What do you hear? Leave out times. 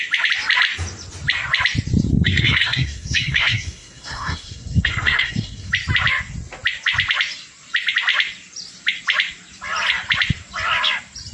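Many caged male quails calling over one another, a dense run of short repeated calls with a low rumble underneath at times.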